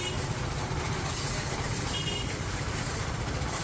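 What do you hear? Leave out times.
A 7.5 HP petrol engine runs steadily under load, driving a VT-70S piston-type HTP pressure washer pump. Over it is the hiss of the high-pressure water jet spraying from the hose.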